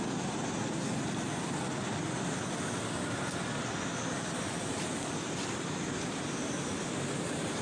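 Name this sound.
traffic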